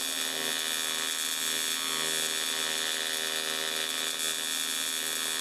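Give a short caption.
TIG welding arc burning steadily while silicon bronze filler rod is fed onto a cast iron casting (TIG brazing), giving a steady electric buzz and hum.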